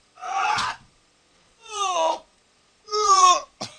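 A man's strained groans of effort as he lifts a very heavy Tyrannosaurus rex skull piece: three cries, each falling in pitch, then a brief knock near the end.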